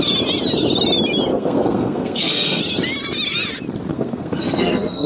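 A flock of gulls calling: bouts of high, wavering, overlapping squawks, one at the start, one in the middle and a shorter one near the end, over a steady rush of background noise.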